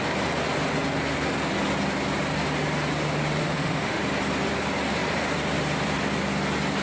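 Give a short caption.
Factory production-line machinery running: a steady mechanical hum and hiss.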